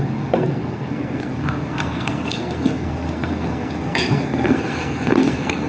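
Close-up chewing of kaolin clay with crumbs of chalk in it: irregular small crunches and clicks, a few louder ones in the second half.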